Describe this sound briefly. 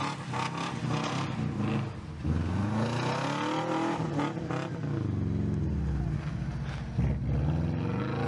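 A Subaru Legacy Outback's EJ22 flat-four, fitted with unequal-length headers and its axle-back exhaust removed, revving up and dropping back again and again as the car is slid around on snow.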